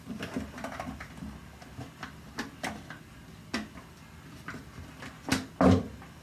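Irregular plastic clicks and knocks from a Potette Plus 2-in-1 folding travel potty as it is handled and its legs are folded, with a louder double knock near the end.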